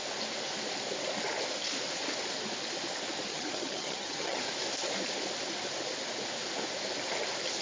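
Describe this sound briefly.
River water flowing steadily.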